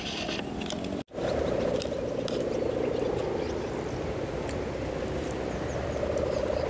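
Sendaren (kite hummer) of a large Pegon kite, its plastic-film 'gerr' reed buzzing in the wind: a steady rasping drone that grows a little louder near the end.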